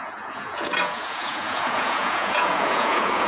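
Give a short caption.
Stainless steel watch bracelet links and folding clasp clinking and clicking as the watch is picked up and turned over: a string of sharp metallic clicks.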